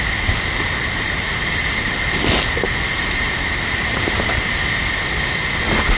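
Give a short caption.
Steady, high-pitched drone of a rainforest insect chorus, with a few footsteps crunching on leaf litter.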